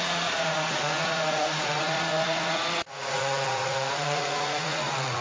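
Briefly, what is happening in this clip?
Petrol two-stroke chainsaw running hard as it rips lengthwise through a log to make a beam. Its pitch dips and recovers a few times as it works through the cut.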